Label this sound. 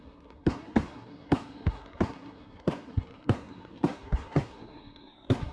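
fireworks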